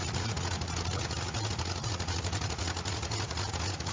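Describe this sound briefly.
Rolls-Royce Merlin 25 V12 aero engine running steadily on its test stand.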